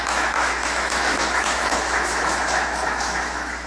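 A small congregation applauding at the end of a piano piece, a light patter of clapping with some louder individual claps in the first two seconds, thinning out toward the end.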